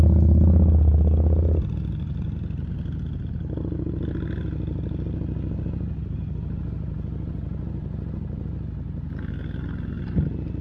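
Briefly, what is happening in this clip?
Motorcycle engine running steadily under way, with a steady low drone.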